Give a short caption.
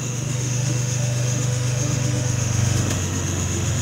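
Crickets trilling steadily in a fast pulsing train.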